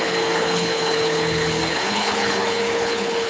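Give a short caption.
Bissell PowerForce Helix bagless upright vacuum with an 8-amp motor running on shag carpet, a steady motor whine over airflow noise.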